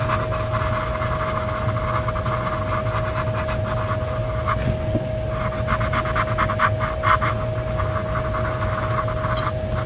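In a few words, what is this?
colored pencil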